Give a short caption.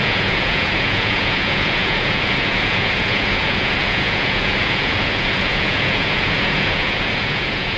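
Steady rushing airflow and air-conditioning noise on an Airbus A320 flight deck in flight.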